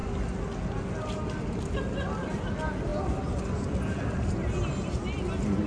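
Pedestrian street ambience: passers-by talking, footsteps on paving and a steady low hum of the town.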